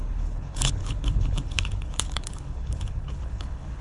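Serrated knife cracking and crunching through the bony collar hinge of a tautog (blackfish): a run of sharp cracks and snaps, the loudest about a second in.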